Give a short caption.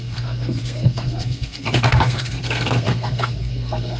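A stiff brush scrubbing a rusty metal grinder part wet with purple rust remover in a plastic tray: quiet scratching strokes with a few knocks.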